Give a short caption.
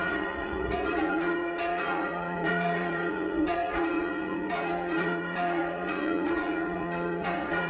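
Church bells ringing for a funeral: several bells struck over and over in quick succession above their lingering hum.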